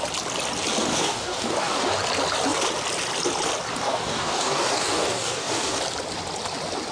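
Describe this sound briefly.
Small river waves lapping and washing against rocks at the water's edge, a steady wash that swells and fades gently, with a few faint clicks.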